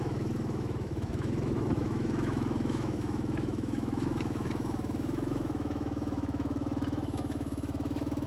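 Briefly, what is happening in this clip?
An engine running at a steady speed, a constant drone that holds the same pitch throughout.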